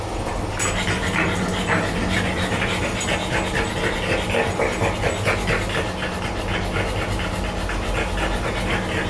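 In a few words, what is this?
dog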